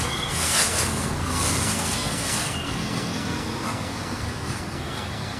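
Street traffic noise: a steady low rumble of vehicle engines, with a few short hissing sounds in the first three seconds.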